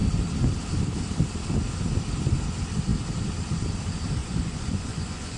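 Automatic wood-turning lathe running between cuts: the motor and spinning chuck give a steady low rumble, with no cutting whine. A steady high tone comes in near the end.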